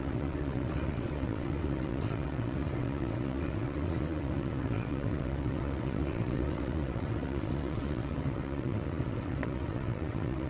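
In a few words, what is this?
elevator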